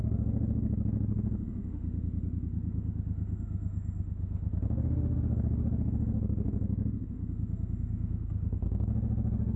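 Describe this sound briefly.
Triumph Scrambler 1200 XC's 1200 cc parallel-twin engine running at low revs.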